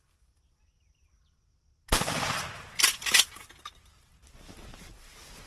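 A single loud shot from a Mossberg 20-gauge shotgun about two seconds in, dying away over about a second. Two sharp clacks follow close together, then rustling.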